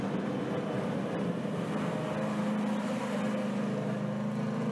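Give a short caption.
Stock race car engines running as the cars roll through the pits.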